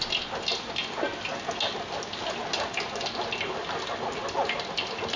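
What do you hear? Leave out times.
Gloved fingers pressing and rubbing blended pear and onion pulp through a fine wire-mesh sieve, wet squelching and crackling as the juice runs through into a stainless steel bowl.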